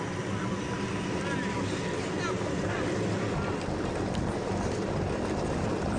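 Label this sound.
bicycle ride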